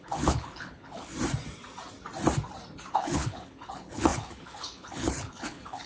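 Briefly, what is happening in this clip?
Chef's knife dicing a red onion on a cutting board: a series of short knife strikes against the board.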